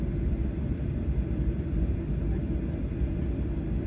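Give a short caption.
Inside the cabin of a Boeing 737-800 taxiing after landing: a steady low rumble from its CFM56-7B engines at idle and the wheels rolling over the taxiway.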